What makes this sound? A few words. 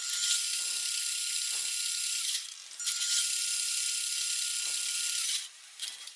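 metal lathe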